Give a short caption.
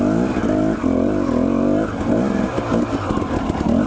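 Dirt bike engine running through continual throttle changes, its pitch rising and falling as it climbs and rolls along rocky singletrack.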